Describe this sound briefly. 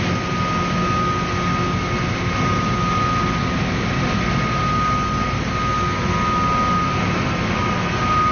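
Erema RM160E plastic recycling extrusion and pelletizing line running: loud, steady machine noise with a high, steady whine over a low hum.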